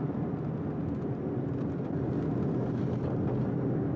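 Steady low rumble of a car's engine and tyres on a paved road, heard from inside the cabin while driving.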